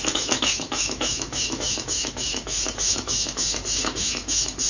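Benefit makeup setting spray being pumped from its atomizer: a rapid, even series of faint hissing puffs of fine mist, about four to five a second.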